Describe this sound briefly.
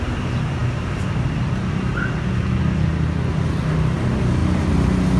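Street traffic: a steady low engine rumble with vehicles passing along the road.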